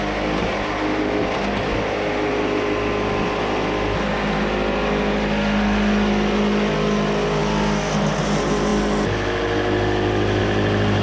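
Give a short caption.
Engines running steadily.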